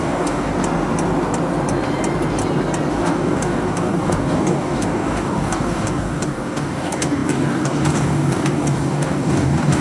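Honda Freed+ Hybrid minivan driving along at steady speed, a constant low road and drive noise, with a regular light ticking at about three ticks a second that becomes sparser and less even in the second half.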